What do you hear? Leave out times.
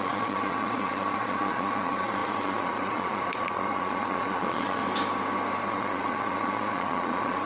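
Steady hum of a kitchen appliance's motor.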